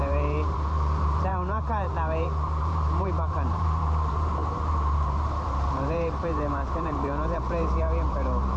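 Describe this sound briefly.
Yamaha Libero 125's single-cylinder engine running steadily at low speed on a rough road.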